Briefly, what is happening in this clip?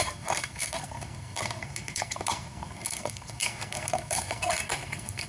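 Scattered small clicks and scrapes of a utility knife cutting the sheathing off nonmetallic electrical cable, with the wires handled in a plastic electrical box.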